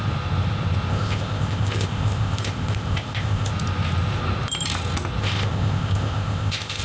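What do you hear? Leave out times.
Small precision screwdriver backing tiny screws out of a laptop motherboard, with scattered light clicks and clinks of small screws and tools being set down. A steady low hum runs underneath.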